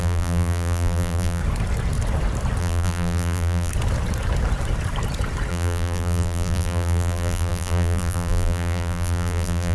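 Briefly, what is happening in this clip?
Steady rushing noise with a deep low rumble and scattered faint crackles, like a looped water or wind background track.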